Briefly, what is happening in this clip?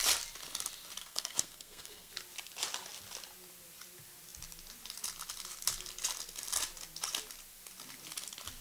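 Plastic wrappers of basketball trading card packs being torn open and crinkled by hand, in two bouts of crackling.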